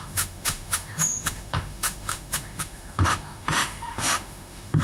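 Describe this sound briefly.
A wide kitchen knife chopping shallots and garlic fine on a plastic cutting board.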